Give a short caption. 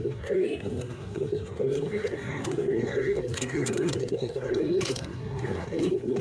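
Domestic pigeons cooing almost without a break, a low wavering coo.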